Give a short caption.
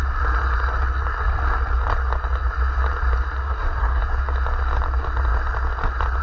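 Wind buffeting the microphone as a mountain bike descends a rocky trail, over a steady crunch of tyres on gravel.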